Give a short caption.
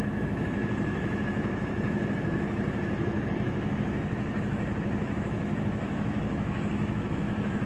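Truck engine idling steadily with an even, low hum.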